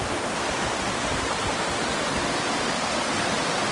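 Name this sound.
water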